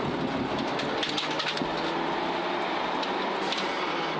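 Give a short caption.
1989 Toyota Celica GT4's turbocharged four-cylinder engine pulling hard at rally pace, heard from inside the cabin over a loud, steady rumble of road and tyre noise. The engine note rises and falls as the car accelerates and shifts.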